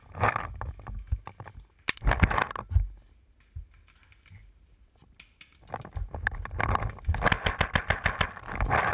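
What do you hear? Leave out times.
Paintball markers firing in long rapid bursts of sharp pops, with two short lulls.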